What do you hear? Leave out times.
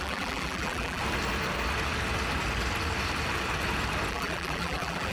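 Steady rushing of a swollen, fast-flowing river, mixed with low street traffic noise from a slow-moving van.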